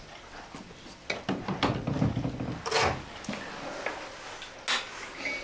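A lock and the handle of a glazed wooden French door clicking and rattling as the door is unlocked and opened, with a louder knock about two and a half seconds in and a sharp bang about four and a half seconds in.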